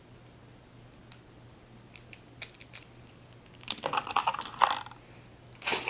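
Small plastic cosmetic items and packaging being handled in a box: a few light clicks, then two spells of rustling and clattering about three and a half and five and a half seconds in.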